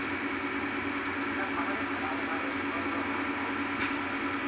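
Tipper truck's engine and hydraulic hoist running steadily as the dump body is raised, a steady mechanical hum. A short sharp click about four seconds in and a louder one near the end.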